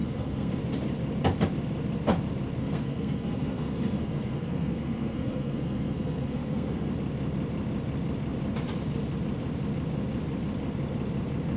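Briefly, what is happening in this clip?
Inside a NABI 40-SFW transit bus, its Caterpillar C13 ACERT diesel engine running steadily.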